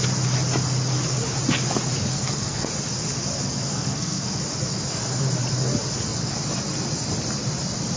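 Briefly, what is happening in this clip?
Steady high-pitched chorus of insects.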